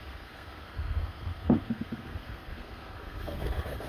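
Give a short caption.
Coconut being grated on a hand grater.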